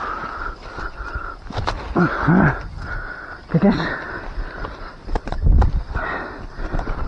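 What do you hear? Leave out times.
A person running and pushing through dense forest undergrowth: leaves and branches rustling and snapping, with footfalls and sharp knocks throughout, and short breathy grunts from the runner now and then. A steady insect drone sits underneath.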